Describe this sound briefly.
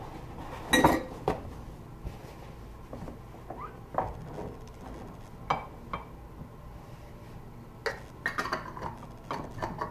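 Metal kitchen tongs clinking and knocking against a stoneware fermenting crock and a glass jar while sauerkraut is lifted out and packed. The strikes are scattered and irregular.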